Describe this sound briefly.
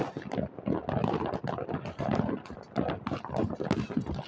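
Many fireworks and firecrackers going off at once: a dense, unbroken crackle of bangs and pops, with a few louder bangs standing out.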